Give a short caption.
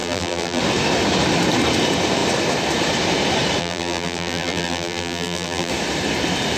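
Howrah Gitanjali Express passenger train passing close by at speed: a continuous rush of wheel-on-rail noise with a clickety-clack from the coaches' wheels over the rail joints, swelling and easing slightly as the coaches go by.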